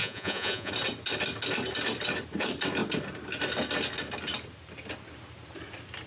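Rapid metallic clicking and clinking as a steel nerf bar is fitted and bolted to its mounting bracket under a truck cab. The clicking stops about four and a half seconds in.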